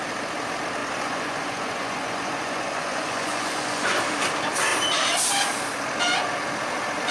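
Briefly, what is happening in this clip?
Case IH tractor's diesel engine running steadily while the hydraulic ram of its tipping trailer raises the body to unload maize silage.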